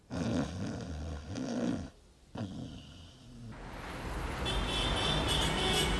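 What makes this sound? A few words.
snoring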